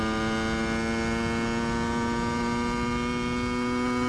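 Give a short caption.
Motorcycle engine under way.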